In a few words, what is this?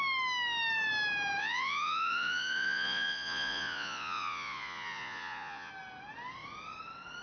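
siren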